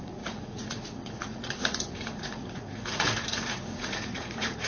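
Plastic wrapper of a 2015 Topps Heritage baseball card pack being torn open and crinkled by hand: a run of short, sharp crackles that grows denser and louder about three seconds in.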